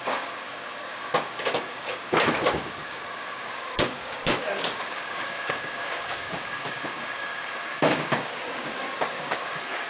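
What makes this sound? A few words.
hand tools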